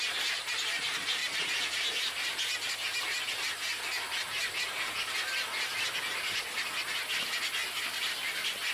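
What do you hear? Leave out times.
Raucous rookery of nesting waterbirds such as great egrets and roseate spoonbills: a dense din of many birds calling at once, rapid chattering and clicking calls.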